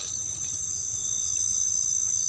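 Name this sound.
insects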